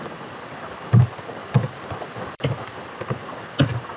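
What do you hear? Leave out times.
Slow, irregular keystrokes on a computer keyboard: a scattering of single clicks with short pauses between them, typing out code.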